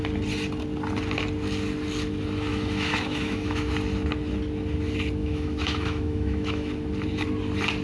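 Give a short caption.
A sheet of paper being folded and creased by hand into a pleated fan: soft rustling with scattered sharp crinkles.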